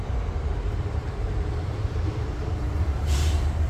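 Steady low rumble of background noise, with a short hiss about three seconds in.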